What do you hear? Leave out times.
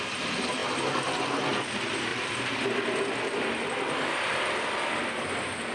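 NovaBus RTS-06 city bus driving slowly through slushy snow toward the listener, a steady dense noise of its tyres and running gear in the slush along with the surrounding traffic.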